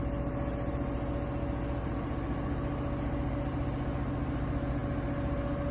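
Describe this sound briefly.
Caterpillar 992G wheel loader's large diesel engine running steadily as the raised bucket is worked, with a steady whine over the engine note.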